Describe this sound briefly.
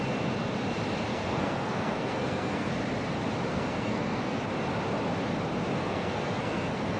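Hawker P.1127 prototype's Pegasus vectored-thrust jet engine holding the aircraft in a hover.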